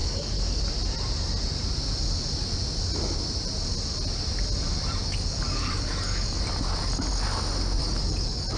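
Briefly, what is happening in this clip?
Steady high-pitched insect chorus.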